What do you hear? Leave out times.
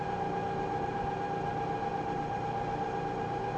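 Moore jig borer's spindle and drive running steadily at about 355 rpm: an even machine hum with one strong, level tone.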